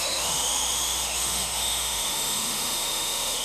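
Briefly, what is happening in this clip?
Power drill turning a scissor jack's screw to lift the front of a car body.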